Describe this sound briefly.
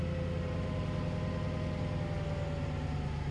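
Lexus GS400's 1UZ-FE V8 engine running, turning an accessory belt on a freshly installed tensioner.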